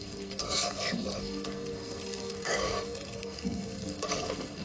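Pieces of food sizzling in hot oil in a metal karahi. A metal spatula scrapes and knocks against the pan four times as the pieces are turned.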